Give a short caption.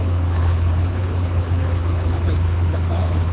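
A heavy vehicle's diesel engine running steadily with a deep, even hum.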